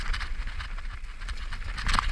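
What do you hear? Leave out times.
Mountain bike descending a dirt forest trail at speed, heard from the handlebars.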